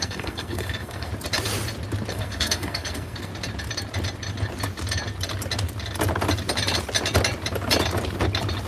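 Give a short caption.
A loaded hand trolley's wheels clattering and rattling over the pavement as it is pulled along, over a steady low rumble.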